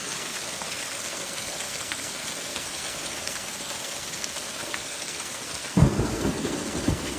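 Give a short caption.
Heavy rain pouring down, a steady hiss.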